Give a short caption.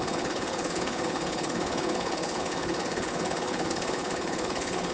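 Film projector running steadily: an unbroken mechanical whirring clatter with hiss, unchanging throughout.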